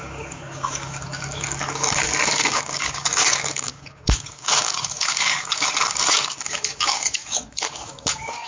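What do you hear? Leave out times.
Plastic bag crinkling and rustling while crisp kerupuk crackers are taken out and handled, with crackers crunching. It comes as an irregular run of rustles and crackles with a few sharp snaps.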